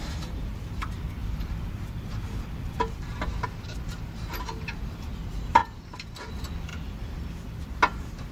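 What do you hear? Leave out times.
Hammer striking metal as the rear brake pads' retaining pin is driven back into the caliper.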